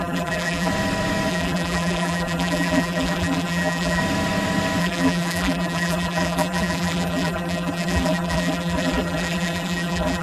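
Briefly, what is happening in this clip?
An engine running steadily: a low drone with several constant high whining tones over it, unchanged throughout.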